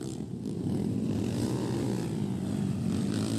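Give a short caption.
Underbone motorcycle engines racing, their pitch rising and falling as they rev up and back off throughout.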